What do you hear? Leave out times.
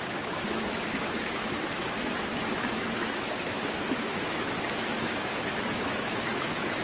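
Heavy rain falling onto fast-flowing water in a small ditch, a steady even rushing hiss.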